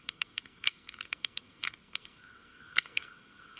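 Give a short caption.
Stanley mini hot glue gun being worked against a pair of AA batteries: a string of irregular sharp clicks from its trigger feed and plastic tapping on the cells.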